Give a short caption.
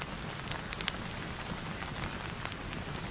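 Steady rain ambience with a fireplace crackling, irregular sharp pops scattered over the even patter.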